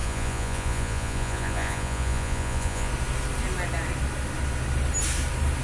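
Interior of a moving city bus: a steady low rumble of engine and road noise, with a brief hiss near the end.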